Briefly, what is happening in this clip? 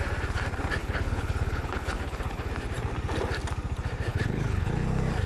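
Motorcycle engine running on a dirt trail under off-road riding.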